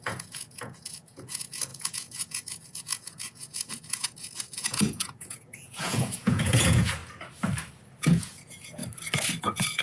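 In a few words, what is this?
chisel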